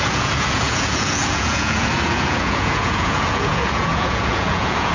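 A slow convoy of cars and SUVs driving past one after another: steady engine and tyre noise.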